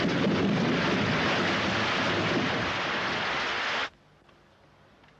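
A loud, steady rushing noise that cuts off suddenly about three and a half seconds in, leaving only a faint low hum.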